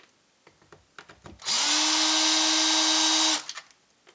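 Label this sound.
cordless drill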